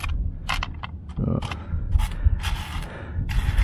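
Small pieces of raw amber clicking against one another and against a metal shovel blade as fingers stir and pick through a heap of them: a run of light, irregular clicks, with longer scraping rattles in the second half.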